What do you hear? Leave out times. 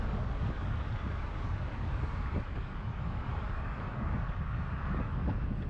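A car on the move: steady low road and tyre rumble mixed with wind noise buffeting the microphone.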